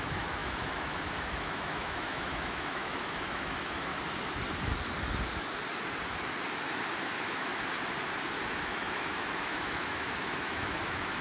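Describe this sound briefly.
Water overflowing a dam's spillway, a steady rushing.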